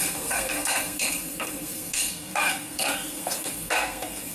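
Metal spoon stirring frying onion masala in a pressure cooker, clinking against the pot about every half second over a steady sizzle.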